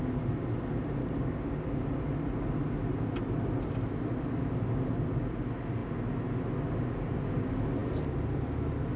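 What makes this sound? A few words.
vehicle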